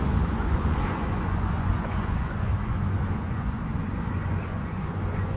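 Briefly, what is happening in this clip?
Wind buffeting the microphone, a steady low rumble.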